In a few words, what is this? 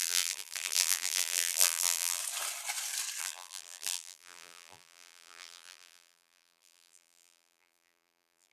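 card pack wrapper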